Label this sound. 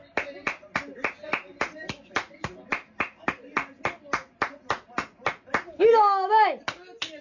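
hand clapping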